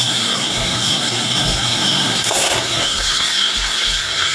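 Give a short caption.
Espresso machine's pump running steadily as a shot is pulled into a cup, a mechanical hum.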